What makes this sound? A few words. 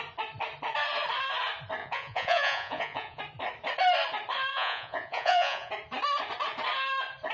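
chicken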